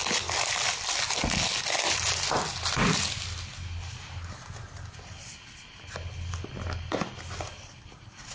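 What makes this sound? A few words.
plastic wrap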